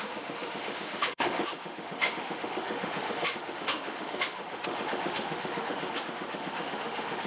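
Hammer strikes on a red-hot steel cleaver blank lying on an anvil, about two a second at an irregular pace, over a steady machine hum.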